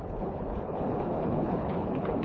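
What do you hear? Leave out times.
Steady wind rushing and buffeting the microphone.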